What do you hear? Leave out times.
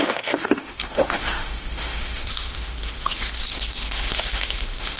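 Close-miked eating: crisp fried food being bitten into, crunched and chewed, over and over. A steady low hum sits under the later part.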